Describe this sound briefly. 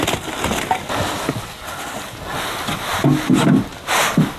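Irregular wooden knocks and clatter of firewood being handled and loaded into a small metal wood stove.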